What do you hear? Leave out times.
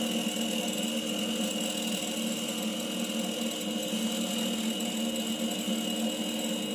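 Homemade band saw with a plywood frame and MDF wheels running at speed, its electric motor driving the spinning wheels and blade with a steady whine.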